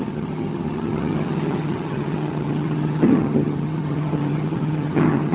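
Construction-site machinery running steadily: a droning hum of several even tones, with two brief louder sounds partway through.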